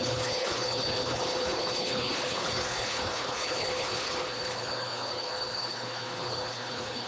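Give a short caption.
Vacuum cleaner running steadily, its hose nozzle sucking along the floor, with a constant motor hum and a thin high whine.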